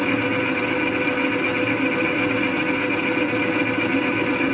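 Metal lathe running steadily, its spindle and gear train giving a constant whine, while the cutting tool chamfers the edge of the metal part in the chuck.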